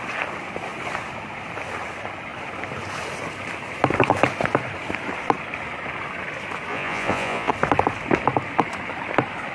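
Small, shallow rocky stream running steadily. Two clusters of sharp clicks and crunches break in, about three and a half seconds in and again about seven and a half seconds in.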